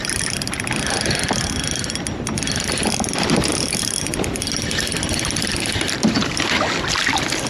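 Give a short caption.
A kayak on the water while a hooked bass is played and brought alongside.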